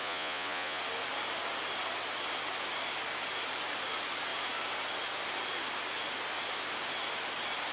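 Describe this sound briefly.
Steady rush of flowing water, with a faint steady high insect-like tone and light scattered chirps over it.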